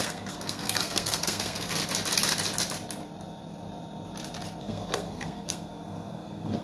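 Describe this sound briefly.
Crinkling and crackling of a plastic packet being handled and shaken out over a bowl of chicken wings, powder coating them.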